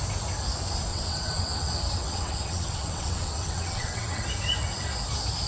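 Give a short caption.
Insects chirring steadily.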